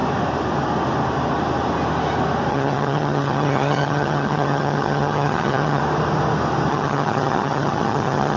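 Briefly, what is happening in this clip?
Class C motorhome's engine idling steadily, an even low hum with a hiss above it.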